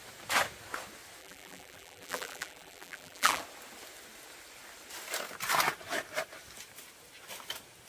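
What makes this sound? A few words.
stonework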